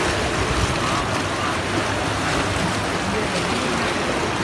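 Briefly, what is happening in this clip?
Sea waves washing and splashing against the boulders of a rock breakwater, a steady rushing noise, with wind rumbling on the microphone.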